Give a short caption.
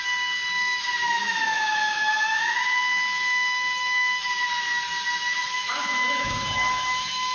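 Polishing spindle on a six-axis robot arm, spinning a polishing pad with a steady high-pitched whine.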